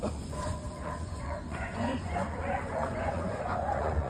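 A large dog making faint, irregular vocal sounds while it hangs onto a tug toy and is swung around in circles.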